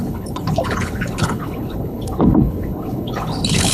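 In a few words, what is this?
mechanism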